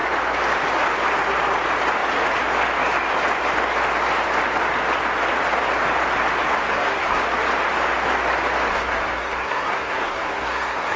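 Large audience applauding steadily, easing slightly near the end.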